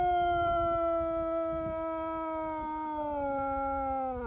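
A dog howling: one long howl that slowly sinks in pitch, then drops sharply near the end.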